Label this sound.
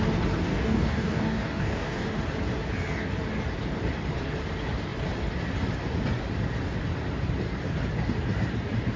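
diesel train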